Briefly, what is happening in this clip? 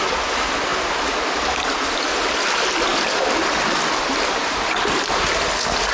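Steady rush of river water flowing over a shallow, rippling stretch. A few brief knocks and clicks come through now and then.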